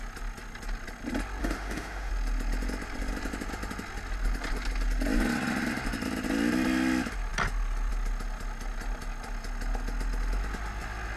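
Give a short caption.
KTM dirt bike engine running under a rider, its revs rising and falling repeatedly with the throttle.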